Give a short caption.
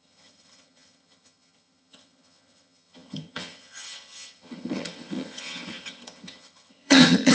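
A deck of playing cards handled and shuffled in the hands: scattered soft clicks and riffling rustles.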